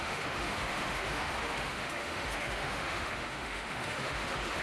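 Hailstorm: hail and heavy rain pelting down, a dense, steady patter of countless impacts.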